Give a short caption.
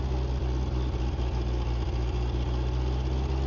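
Mobility Dipper 4x4 loader's engine running as the machine moves, close to the machine.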